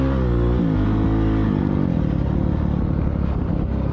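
Kawasaki KLX450R dirt bike's single-cylinder four-stroke engine running while riding, its pitch rising and dipping with the throttle. About one and a half seconds in it drops to a lower, rougher running.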